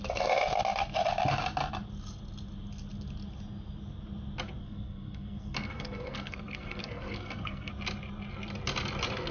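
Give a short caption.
Marbles rolling and rattling through a plastic tube-and-funnel marble run, clicking against the track and circling in the funnels, over a steady low hum.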